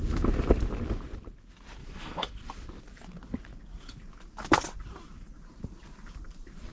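Handling noise: rustling for the first second and a half, then scattered light clicks and knocks, with one sharp click a little past halfway.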